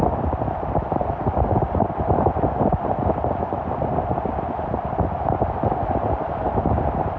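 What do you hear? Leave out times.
Car rolling slowly over a road covered in small hail: a steady rush of tyre noise on the hail-covered pavement, mixed with wind on a microphone held outside the car.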